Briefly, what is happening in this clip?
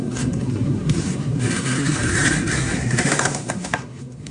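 Utility knife slicing through cardboard along a curve.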